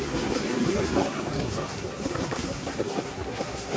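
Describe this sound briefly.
A steam-hauled train of 130-year-old carriages running along the track, heard from a carriage window: a steady rumble and clatter of the wheels on the rails.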